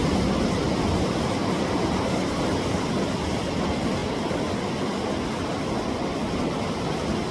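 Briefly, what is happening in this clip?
Sea waves surging against a rocky shore.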